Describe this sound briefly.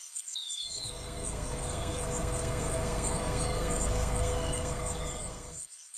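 Outdoor nature ambience: crickets chirping in a fast steady pulse, with short falling bird chirps now and then.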